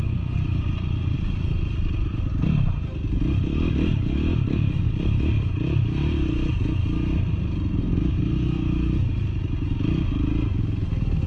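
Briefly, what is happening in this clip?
Honda CRF dirt bike's four-stroke engine running as it is ridden off-road, its pitch rising and falling with the throttle. Short knocks and rattles from the ride over rough ground come through now and then.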